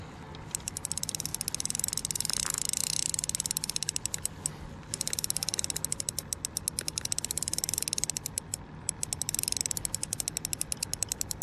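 Spinning reel clicking rapidly and steadily as a hooked fish is fought on the rod, with short breaks about four and a half and eight and a half seconds in.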